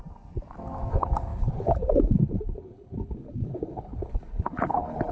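Seawater sloshing and gurgling around a camera as it dips below the surface and back up, heard as uneven muffled rumbles with knocks of water against the housing.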